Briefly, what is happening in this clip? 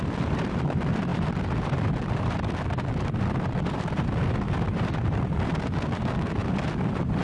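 Strong gusty wind blowing straight onto the microphone.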